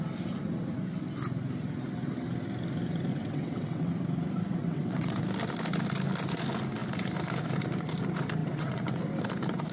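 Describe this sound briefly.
Steady low drone of road traffic.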